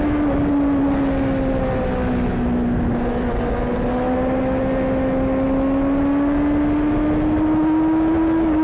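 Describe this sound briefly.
Honda CB650R's inline-four engine pulling under hard throttle, its pitch rising and falling with the revs as the bike accelerates and rolls off. There are a few sudden steps down in pitch.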